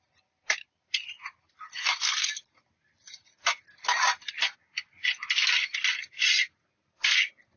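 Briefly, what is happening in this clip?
Hand work on small hard laptop parts: a run of separate clicks, taps and short scrapes.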